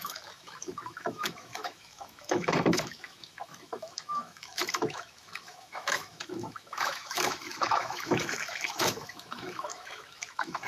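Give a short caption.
Water lapping and slapping against the hull of a small outrigger fishing boat.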